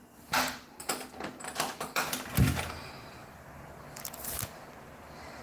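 Exterior door's deadbolt and knob rattling and clicking as the door is unlocked and turned open, with a heavy thud about two and a half seconds in as it comes free. One more click follows about two seconds later.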